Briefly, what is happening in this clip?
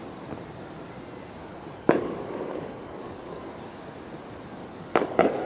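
Aerial firework shells bursting.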